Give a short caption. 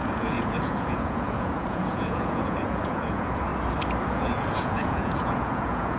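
Steady outdoor background rumble with a few faint clicks.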